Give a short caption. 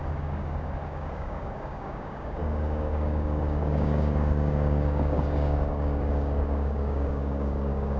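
Detroit Series 60 inline-six diesel of a Peterbilt 389 glider running at highway speed, its exhaust note coming out through 8-inch chrome stacks.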